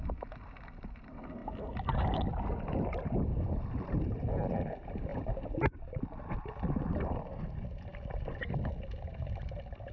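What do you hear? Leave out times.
Underwater sound of water moving and gurgling, with scattered sharp clicks.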